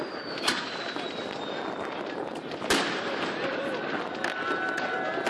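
New Year's Eve fireworks: sharp bangs of bursting shells and firecrackers over a dense crackle of many more further off, the loudest bang about two and a half seconds in. A whistle falls slowly in pitch near the start, and a steady high tone of several notes joins from about four seconds in.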